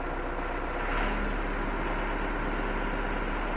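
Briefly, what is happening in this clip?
Tractor engine running steadily at idle.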